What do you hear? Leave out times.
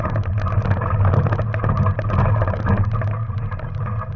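Off-road vehicle's engine running as it drives along a rocky gravel trail, with rumble and crunch of tyres over loose stone.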